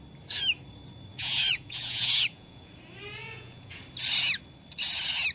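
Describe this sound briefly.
Newly hatched sulphur-crested cockatoo chick (Cacatua galerita eleonora) giving short, high food-begging calls, about eight of them with brief pauses between, while being hand-fed from a syringe.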